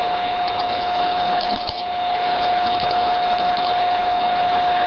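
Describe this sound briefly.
Scattered clicks of a laptop's keyboard keys being typed on, over a steady hiss and a constant whine.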